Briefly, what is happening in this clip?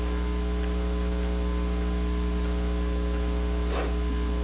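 Steady electrical mains hum, with a few faint scattered taps and knocks.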